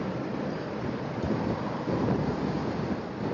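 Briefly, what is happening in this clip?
Steady, loud rushing rumble of a violent EF5 tornado and its winds close by, with gusts buffeting the microphone.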